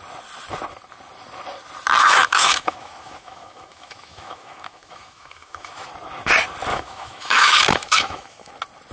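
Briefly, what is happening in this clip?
Irregular scraping and rustling of jacket fabric and ski gear rubbing and knocking against the camera, in short bursts with quiet gaps.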